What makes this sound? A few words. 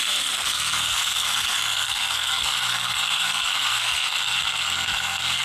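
frying food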